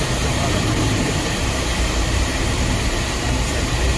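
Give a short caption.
A passenger van's engine and road noise heard from inside the cabin as it drives in traffic: a steady low rumble.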